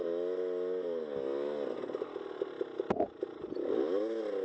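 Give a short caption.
Dirt bike engine revving up and dropping back again and again at crawling speed on a rough trail.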